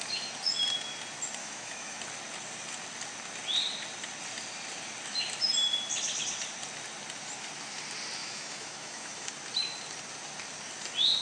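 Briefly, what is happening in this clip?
Songbirds calling in the trees.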